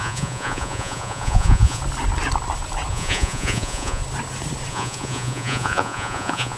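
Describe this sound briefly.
Two young dogs play-fighting, with scattered short, sharp dog sounds and scuffling.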